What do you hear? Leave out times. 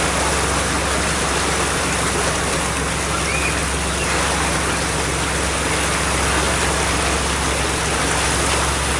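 Narrowboat under way: a steady low engine hum under a constant rushing noise.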